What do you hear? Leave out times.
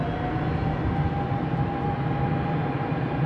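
Boeing 757 jet engines whining as the airliner taxis on the runway.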